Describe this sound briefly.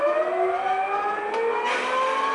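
ESU sound decoder in an OO-gauge Class 92 model locomotive playing the electric locomotive's whine.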